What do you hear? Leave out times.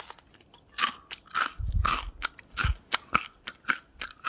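Crisp air-fried snacks crunching, the seaweed chips (gim-bugak) and the roasted dried pollock skin: runs of sharp, dry crackles and snaps, with quieter gaps between.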